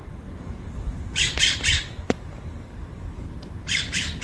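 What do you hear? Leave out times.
A bird giving harsh calls in short runs.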